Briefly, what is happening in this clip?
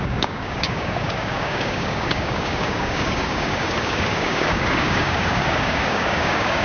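Steady rushing noise of tsunami floodwater.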